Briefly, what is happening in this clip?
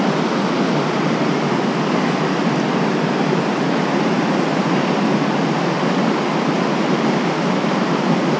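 Mountain trout stream rushing.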